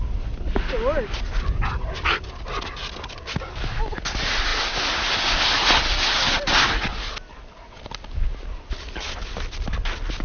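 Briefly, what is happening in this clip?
A black Labrador retriever panting.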